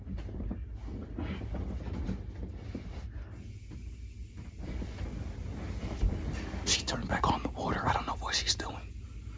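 Bedding rustling and shifting as a person settles on a bed and pulls a blanket over himself, louder from about seven to nine seconds in, over a low steady hum.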